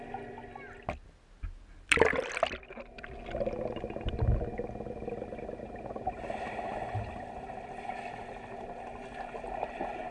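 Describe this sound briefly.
Muffled underwater sound in a swimming pool, heard through a submerged camera: a steady hum with several held pitches, broken by bursts of splashing and bubbling from swimmers.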